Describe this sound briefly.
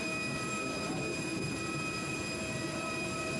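Steady rumbling hum with a high whine held level over it: the running noise of a transport vehicle.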